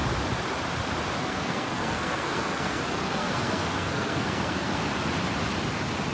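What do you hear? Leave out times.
Ocean surf breaking and washing up over a stony beach: a steady rush of waves.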